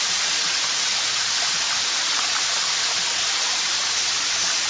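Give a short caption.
Huai Tueng Thao waterfall, a thin cascade falling down a rock face, making a steady rushing hiss.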